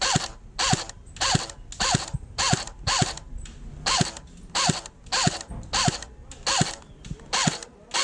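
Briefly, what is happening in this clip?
Airsoft hi-capacity magazine being wound by its thumb wheel.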